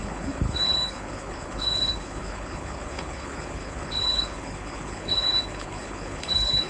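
Midea mini split air conditioner's indoor unit beeping six times, a short high beep for each remote-control button press, each beep acknowledging a received command.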